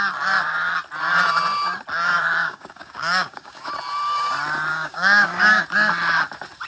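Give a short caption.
A flock of domestic white geese honking over and over, many short calls overlapping one another.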